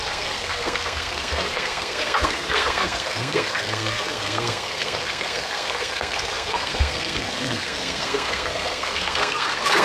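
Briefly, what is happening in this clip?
Steady trickling of running water with a few light handling knocks.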